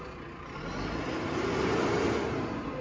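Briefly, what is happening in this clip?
2017 JCB 3CX backhoe loader's diesel engine running.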